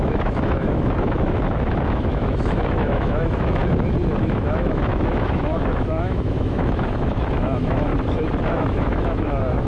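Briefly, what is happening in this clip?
Heavy wind buffeting and the running motorcycle engine on the road, picked up by the action camera's own built-in microphones rather than the Bluetooth helmet mic, so the wind noise dominates.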